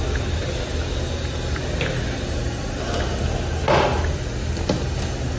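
Plastic toilet seat and lid of an American Standard Madera toilet being lifted and lowered by hand. There is a sharp clack about three and a half seconds in and a lighter clack near the end, over a steady low hum.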